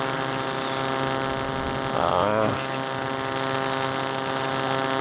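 A steady hum made of many even tones, with a brief voice about two seconds in.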